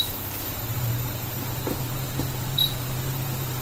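Hot air rework station beeping twice, two short high beeps about two and a half seconds apart, over a low steady hum that rises slightly in pitch about a second in, as the station is set up to reflow a MOSFET on the graphics card.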